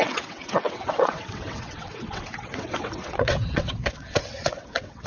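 A run of sharp knocks or taps, about three a second, beginning a little past halfway, after a stretch of faint scattered sounds.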